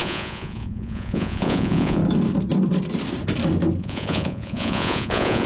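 Steel tow chains and hooks rattling and clanking against a flatbed's diamond-plate steel deck as they are pulled by hand, in a string of irregular knocks.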